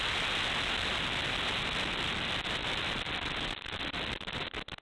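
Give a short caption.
Static from an analog FPV video receiver as the drone's video signal breaks up.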